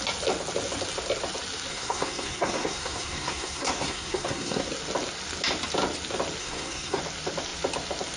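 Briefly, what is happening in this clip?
Tomato-and-spice masala sizzling in oil in a pan on a gas stove while a spoon stirs it, with irregular clicks and scrapes of the spoon over the steady sizzle.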